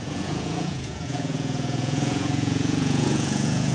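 A small engine running close by with a steady pulsing note, growing louder about a second in and holding there.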